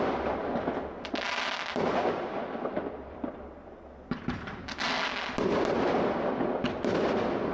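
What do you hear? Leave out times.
Aerial firework shells bursting one after another, each sharp bang trailing off in an echo.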